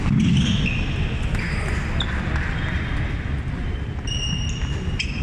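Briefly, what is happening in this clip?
Badminton play on a hardwood court: sneakers squeaking on the floor and a few sharp racket hits on the shuttlecock, ringing in a large gym hall.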